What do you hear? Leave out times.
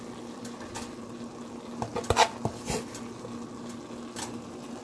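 Chopped onions cooking in a stainless steel pot with a faint, steady sizzle over a low hum.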